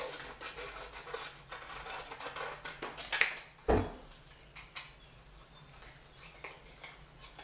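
Scissors cutting thin paper in a run of short snips, with a dull thump on the table about three and a half seconds in.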